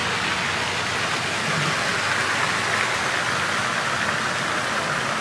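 Steady, even hiss of background ambience, with no distinct events.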